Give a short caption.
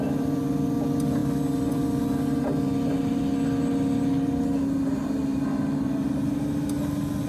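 Rough-terrain crane's diesel engine and hydraulics running in the cab with a steady whine.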